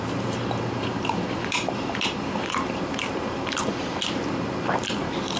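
A person chewing a bite of crispy fried popcorn chicken: a run of sharp crunches, about two a second, as the breaded coating breaks.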